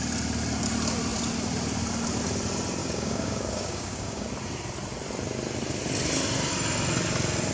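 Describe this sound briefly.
A motor vehicle's engine running as a steady low rumble.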